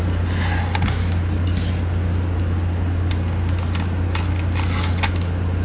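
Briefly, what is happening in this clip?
Plastic shell of a Logitech G604 gaming mouse handled and pried at with gloved hands and a small tool.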